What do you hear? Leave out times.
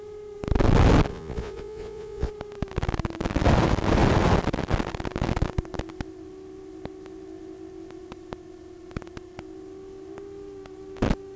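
Racing quadcopter motors whining as a steady tone that shifts a little in pitch with the throttle, picked up on board.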